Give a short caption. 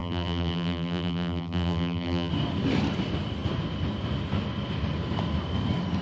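Steady engine and road rumble of slow-moving parade vehicles.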